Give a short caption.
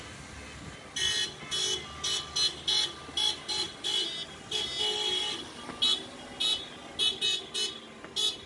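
Car horns from a slow line of protest cars honking.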